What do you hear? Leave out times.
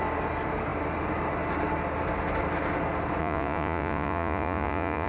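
Zetor 12145's six-cylinder turbo diesel engine running steadily under load while the tractor pulls a field drag, heard from inside the cab.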